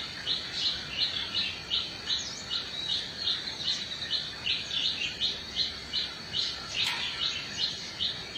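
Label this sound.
bird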